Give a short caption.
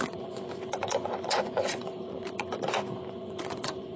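Hard plastic parts of a Hasbro HasLab HISS toy tank clicking and tapping irregularly as accessory pieces are handled and swapped on it.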